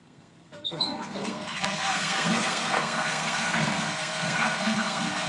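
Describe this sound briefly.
Toilet flushing after its cistern push button is pressed.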